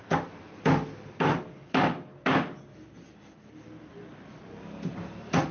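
Kitchen knife chopping on a wooden cutting board: five hard chops about two a second, then a pause and another chop near the end.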